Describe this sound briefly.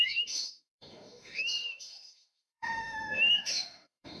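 Sooty-headed bulbul (kutilang) singing.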